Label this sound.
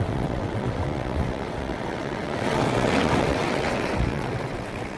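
surf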